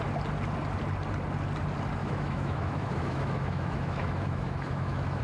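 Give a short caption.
Boat outboard motor idling at low speed, a steady low hum under a haze of outdoor noise.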